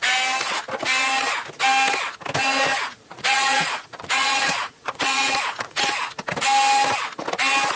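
Electric screwdriver running in about ten short whirring bursts, each under a second, as it backs out the laptop's bottom-case screws one after another.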